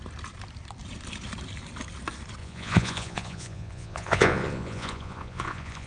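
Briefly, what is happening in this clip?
Scattered knocks and taps of hard objects over a low steady rumble.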